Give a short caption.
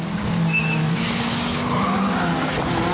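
Rally car engine at racing speed, its revs rising and falling again and again as it accelerates, shifts gear and slows for corners.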